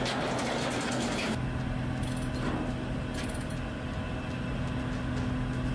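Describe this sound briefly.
A heavy vehicle's engine runs steadily at a constant low pitch.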